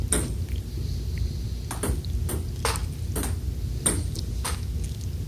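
Table tennis rally: the ping-pong ball clicking off the paddles and the table, one hit near the start, then a quick run of about six hits, roughly two a second, over a low steady hum.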